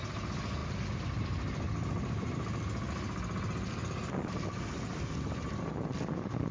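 Small motor boat's engine running steadily underway, a constant drone with an even hiss of wind and water over it.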